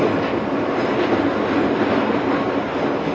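Izuhakone Railway Sunzu Line electric train running, heard from inside its rear cab: a steady rumble of wheels on rail, with a few faint clacks.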